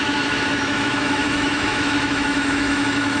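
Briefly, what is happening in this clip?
Jet aircraft engines running at a steady pitch: a loud, even rush with a steady whine that neither rises nor falls.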